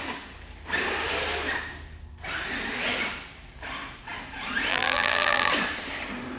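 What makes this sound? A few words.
RC truck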